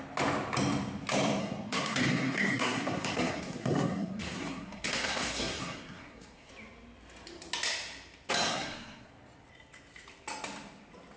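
Irregular knocks, taps and clicks of a plastic power socket and its wall box being handled and fitted: a quick run of taps in the first few seconds, then a few louder knocks, the loudest about two-thirds of the way through.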